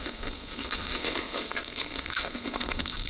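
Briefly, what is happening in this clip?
A person biting into and chewing a ranch-dipped chicken McNugget, with many irregular mouth clicks and crackles from the breaded coating.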